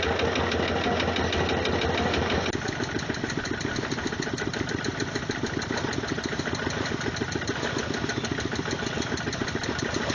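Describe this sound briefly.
Single-cylinder diesel engine of a Kubota RT140 walking tractor running steadily with a fast, even knock of firing strokes.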